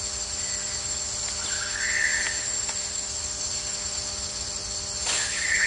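Steady jungle ambience: a constant high hiss with a steady hum and low rumble, and a short call about one and a half seconds in and another near the end.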